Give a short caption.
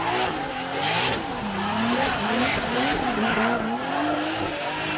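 A drift car's engine revving up and down repeatedly on and off the throttle, with tyres squealing as the car slides.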